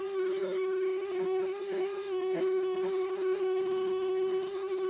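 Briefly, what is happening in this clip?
3D-printed centrifugal compressor/fan spun by a two-pole furnace draft-inducer motor overdriven from a variable frequency drive at about 390 Hz, some 22,000 RPM, far above its rated 3600 RPM. It gives a loud, steady high whine over a rush of air, the pitch edging slightly higher in small steps.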